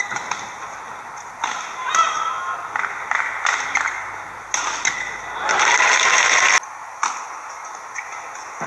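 Badminton rally: sharp racket hits on the shuttlecock and squeaks of court shoes. About five and a half seconds in, a loud burst of crowd cheering and applause breaks out and cuts off suddenly, then a few more shuttle hits follow.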